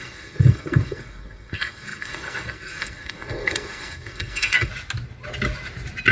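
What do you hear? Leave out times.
Hands handling a new clutch pressure plate and dual-mass flywheel: light metallic clinks and rustling.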